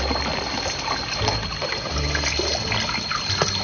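Water trickling and pouring steadily into the ducklings' pool.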